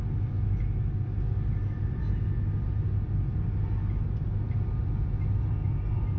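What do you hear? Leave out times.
Running noise heard inside the carriage of an Avanti West Coast passenger train travelling at speed: a steady low rumble.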